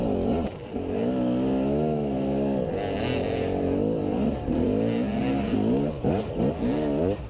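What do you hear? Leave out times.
KTM dirt bike engine revving up and easing off over and over under throttle on a rough trail.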